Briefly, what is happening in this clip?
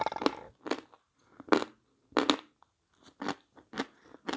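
A person biting off and chewing a lump of edible chalk.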